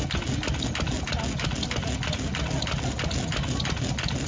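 Old single-cylinder Japanese stationary farm engine (hatsudoki) running steadily at idle, its exhaust beating evenly at about five strokes a second.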